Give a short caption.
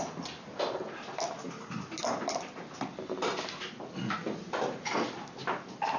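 Scattered clicks and knocks of backgammon checkers being moved and set down on the board.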